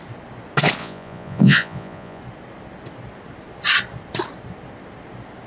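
About six short, sharp breathy bursts at irregular intervals, faint: karate students' forceful exhalations as they practise punches and kicks.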